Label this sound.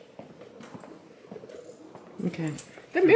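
footsteps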